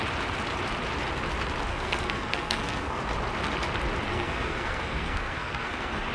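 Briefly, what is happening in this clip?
Steady rain drumming on a sheet-metal roof: a dense, even patter with individual sharper drop ticks scattered through it.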